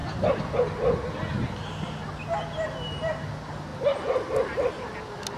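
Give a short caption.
A dog whining and yipping over and over in short cries, over a murmur of voices.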